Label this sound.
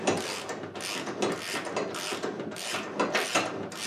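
ratchet wrench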